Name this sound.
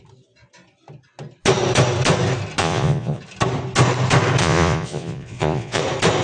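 hammer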